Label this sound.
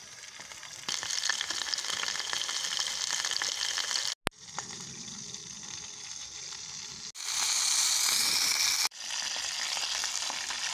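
cooking food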